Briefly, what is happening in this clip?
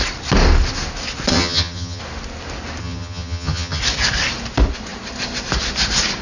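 Food-preparation handling sounds.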